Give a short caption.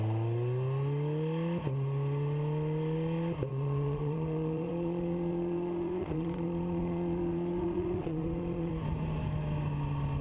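BMW K1300R's inline-four motorcycle engine under way, with wind rush.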